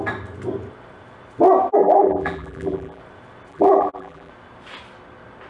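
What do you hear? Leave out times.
German Shepherd–Husky mix barking in four bursts.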